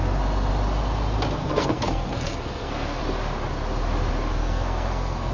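Lorry's diesel engine running steadily while the truck creeps slowly forward, heard from inside the cab, with a few short clicks about one and a half seconds in.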